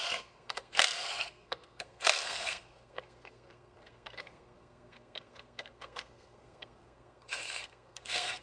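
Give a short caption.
Milwaukee cordless ratchet running in short bursts, spinning out the ignition coil bolts on the 2.2-litre engine.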